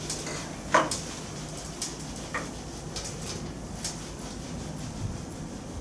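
Whiteboard eraser rubbing across a whiteboard in a series of short strokes, the loudest about half a second in.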